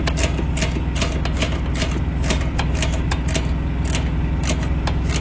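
A socket ratchet clicking in short, irregular strokes while tightening a nut on an air filter canister's clamp band, over the steady hum of an idling engine.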